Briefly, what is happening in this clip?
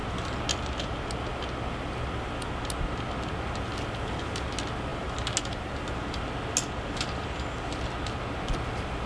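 Scattered clicks and knocks of a golf bag being handled and its two halves fitted together, over a steady low outdoor rumble.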